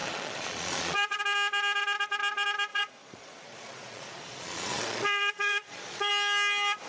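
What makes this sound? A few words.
car horn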